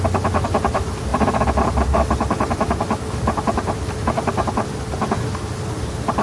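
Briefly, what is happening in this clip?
A small animal's calls.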